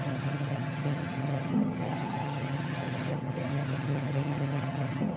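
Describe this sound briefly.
Large-format inkjet printer with an XP600 print head printing: the carriage sweeps back and forth, each pass a rising-and-falling motor whine.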